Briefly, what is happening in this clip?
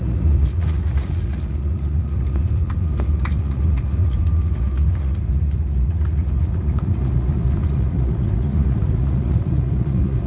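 Cabin noise of a Boeing 787-9 rolling out on the runway after landing, with the engine's thrust reversers deployed.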